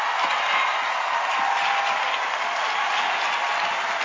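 Large indoor congregation applauding steadily.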